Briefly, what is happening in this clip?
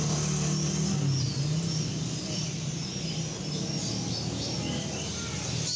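Low, steady engine rumble like passing or idling traffic.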